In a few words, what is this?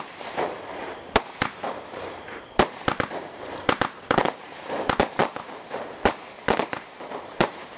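firework barrage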